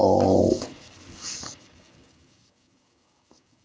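A man's long, drawn-out 'oh' held on one pitch, ending under a second in, followed about half a second later by a brief faint rustle.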